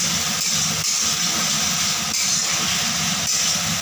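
Masala of onion, tomato and spice paste sizzling in oil in a metal kadai while a spatula stirs and scrapes it. The hiss rises and falls in waves with the stirring as the masala is fried down (kosha).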